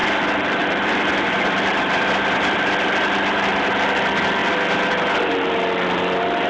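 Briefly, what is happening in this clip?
Fishing boat's engine running steadily, a loud constant drone heard from inside the wheelhouse.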